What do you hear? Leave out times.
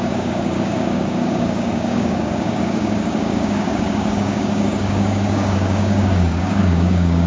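Scania R580 trucks' V8 diesel engines with open-pipe exhausts running in convoy, getting louder as the trucks come close.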